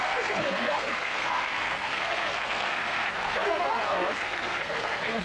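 Studio audience laughing and applauding: a steady wash of clapping and laughter, with a few voices rising over it now and then.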